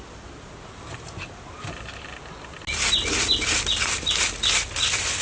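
Plastic-gloved hands squeezing and scrunching shredded white radish and carrot in a plastic colander: a quick run of short, crackly rustles that starts suddenly about two and a half seconds in, after a quiet stretch.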